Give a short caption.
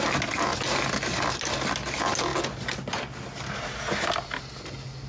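Rubber air intake boot on a BMW E46 being twisted and pulled free by hand.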